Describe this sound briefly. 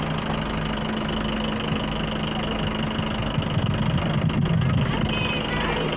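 Open parade jeep's engine running at low speed, a steady low hum under outdoor ambience.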